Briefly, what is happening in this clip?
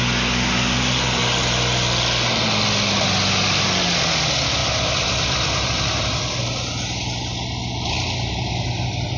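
Diesel farm tractors pulling heavily loaded sugarcane trolleys past at close range, engines running steadily under load.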